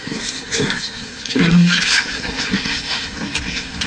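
A brief animal call a little under halfway through, over a few faint scattered clicks.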